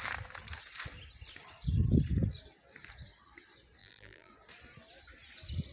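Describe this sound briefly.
Small birds chirping in quick, repeated high notes throughout.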